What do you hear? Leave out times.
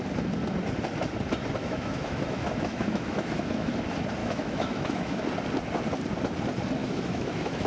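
Class 37 diesel locomotive's English Electric V12 turbocharged engine working hard under power, heard from the train just behind it with wind and wheel noise.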